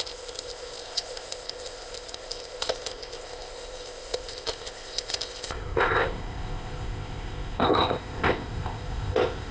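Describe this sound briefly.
Small hand tools and metal parts being worked and handled on a workbench.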